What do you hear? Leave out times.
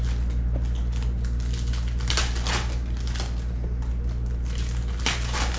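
Foil Topps Chrome trading-card pack wrappers crinkling and tearing open in irregular bursts as the packs are opened and the cards handled, over a steady low hum.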